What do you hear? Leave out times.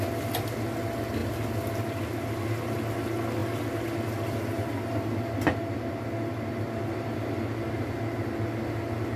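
Sardines in tomato sauce simmering in a wok under a glass lid, over a steady low hum. A few sharp clinks of the pot and lid.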